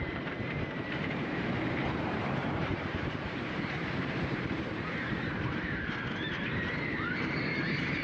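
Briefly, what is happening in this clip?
Iron Gwazi, a Rocky Mountain Construction hybrid roller coaster, heard on board.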